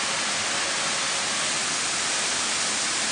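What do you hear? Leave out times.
Ceccato Hydrus Tech rollover car wash working over a van.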